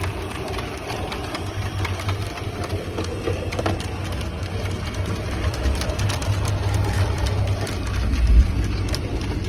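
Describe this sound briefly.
Heljan 009 narrow-gauge model locomotive Lyn running along the track with its coaches: the faint hum of its small motor with a steady patter of light clicks from the wheels on the rails.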